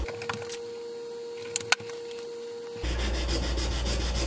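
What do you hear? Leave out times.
An antique metal file being rubbed and sanded by hand on the workbench: scratchy rubbing strokes.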